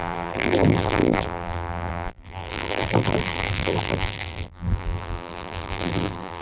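Substrate and chunks of charcoal poured from a plastic plant pot into a clear plastic tub. A loud crunching rustle comes about half a second in. Around three seconds in there is a crackly run of clicks as the charcoal pieces tumble in, then a fainter rustle.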